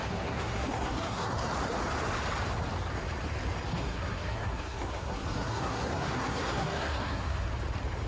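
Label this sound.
ocean waves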